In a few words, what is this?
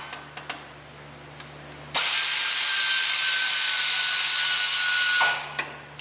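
air ratchet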